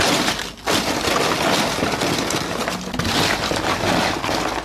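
A hand rummaging through crumpled kraft-paper packing fill in a cardboard box: continuous crackling and rustling of paper, with a short pause about half a second in.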